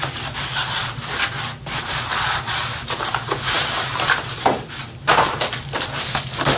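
Cardboard box and molded paper-pulp packaging tray rubbing and scraping against each other as they are handled, in irregular strokes with a few sharp knocks.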